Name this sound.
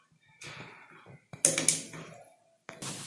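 jumper wires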